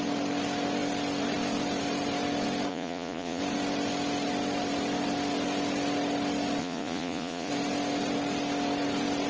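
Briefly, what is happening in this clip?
Pressure washer running with a constant hum, its water jet spraying over a soaked rug to rinse it.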